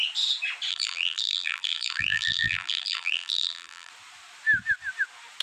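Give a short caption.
Sooty-headed bulbul (kutilang) calling in short, whistled chirps.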